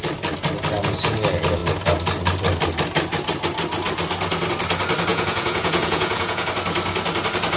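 Portable computerized embroidery machine, covers off, stitching in a rapid, even clatter of needle strokes over a low motor hum. It runs smoothly: the repaired machine is sewing properly again.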